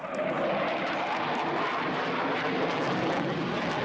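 Jet noise from a Panavia Tornado's two Rolls-Royce RB199 turbofan engines as the jet banks through its display and flies away. It is a steady, loud noise that deepens slightly toward the end.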